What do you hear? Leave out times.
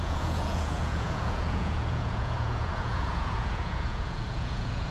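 Road traffic passing on a multi-lane road.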